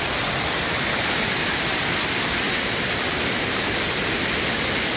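Steady rush of a rocky mountain stream's rapids, white water pouring over and around boulders, with a waterfall just upstream.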